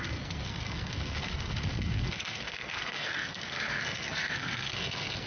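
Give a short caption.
Outdoor ambience.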